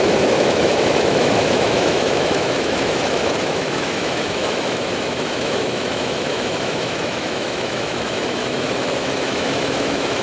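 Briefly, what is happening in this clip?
Steady rush of road and wind noise from a moving vehicle.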